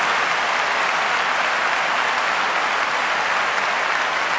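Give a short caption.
A large crowd applauding steadily in a big indoor arena.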